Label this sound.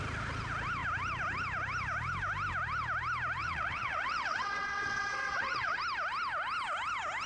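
ambulance siren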